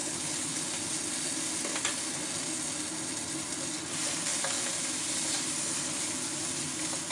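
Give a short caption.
Steady rushing, hissing noise of a wok of water on the boil over a gas burner. A few light metal clinks come from utensils and bowls.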